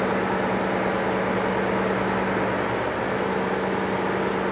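Passenger boat under way: its engine gives a steady low hum under the even rush of water churning in its wake.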